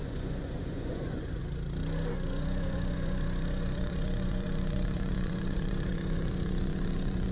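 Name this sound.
ATV engine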